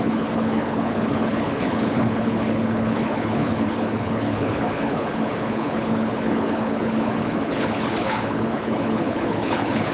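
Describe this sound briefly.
Multi-strand belt conveyors of a mail and parcel sorting line running, giving a steady mechanical rush with a constant hum.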